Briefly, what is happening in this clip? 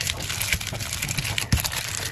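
Thin clear plastic bags crinkling and crackling as they are handled and rolled by hand around portions of raw naem (Thai fermented pork) mixture.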